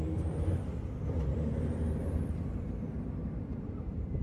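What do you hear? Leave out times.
A semi truck's diesel engine pulling under load, heard from inside the cab.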